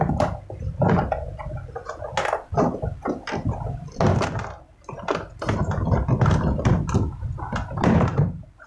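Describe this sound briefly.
Honda Civic plastic door trim panel being prised and pulled off the door: an uneven run of clicks, knocks and thunks as its retaining clips let go.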